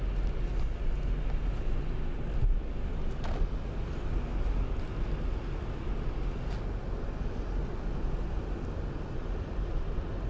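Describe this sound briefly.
A low, noisy rumble from a Mercedes car's engine running.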